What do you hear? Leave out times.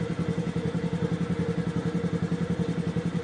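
An air compressor running steadily.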